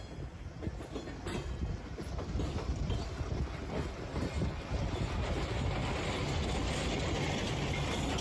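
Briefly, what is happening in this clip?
Short passenger train rolling past, pushed by a Shay geared steam locomotive: wheels clicking over the rail joints as the cars go by.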